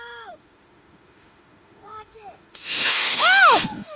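Solid-fuel model rocket motor firing on lift-off, almost three seconds in: a loud whoosh lasting about a second, with children's voices rising over it.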